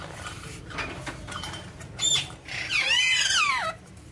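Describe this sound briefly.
Alexandrine parakeets giving short, shrill squawks that slide quickly in pitch, scattered at irregular intervals.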